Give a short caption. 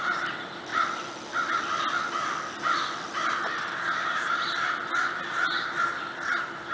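A flock of crows cawing, many calls overlapping without a break.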